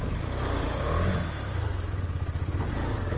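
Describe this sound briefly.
Motorcycle engine running as the bike is ridden over a rocky dirt trail.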